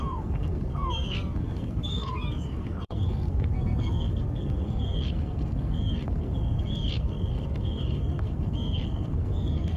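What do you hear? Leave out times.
Wadden Sea shore ambience.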